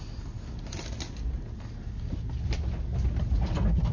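Truck driving slowly over a rough dirt track, heard from inside the cab: a steady low rumble with scattered knocks and rattles. The rumble swells about three and a half seconds in.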